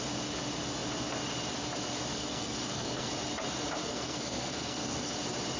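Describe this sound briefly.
NAVONA automatic shopper bag making machine running.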